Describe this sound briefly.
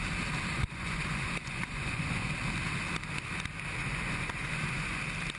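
Kawasaki Ninja sportbike running steadily on a rain-soaked road: engine and wind noise under a constant hiss of tyre spray and rain, with many small ticks from raindrops hitting the camera.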